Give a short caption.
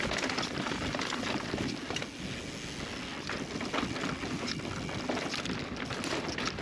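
Transition Spire mountain bike ridden along a dirt trail, heard from a helmet-mounted GoPro: wind rushing over the microphone, with a steady stream of clicks and rattles from the bike running over rough ground.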